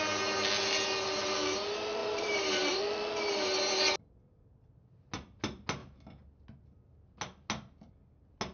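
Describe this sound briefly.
Cordless angle grinder running against wood as it shapes the rabbet in a wooden boat's stem. Its motor pitch sags briefly as it bites.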